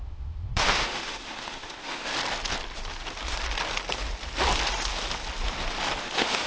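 Thin plastic sheeting crinkling and rustling loudly in surges as it is pulled and draped over a wooden box, starting about half a second in. A low wind rumble on the microphone lies underneath.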